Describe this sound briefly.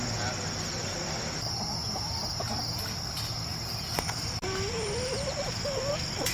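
Insects trilling steadily in a high, continuous drone.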